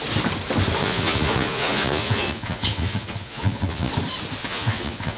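Footsteps of people walking on a hard floor, irregular low thuds with a couple of sharp clicks.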